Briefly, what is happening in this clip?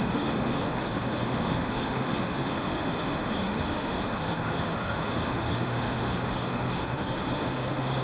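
Crickets chirping in a steady, high-pitched night chorus.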